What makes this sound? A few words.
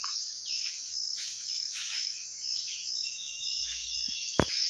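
insect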